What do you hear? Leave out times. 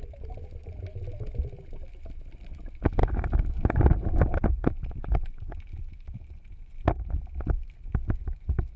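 Underwater sound from a camera mounted on a speargun: a steady low rumble of moving water.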